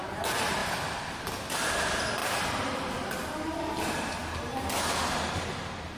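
Badminton rackets striking the shuttlecock a few times during a rally, each hit a sharp smack followed by a long echo from the hall.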